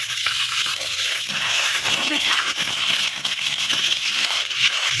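Hot oil sizzling steadily with fine crackles as batter-coated prawns deep-fry in a pan.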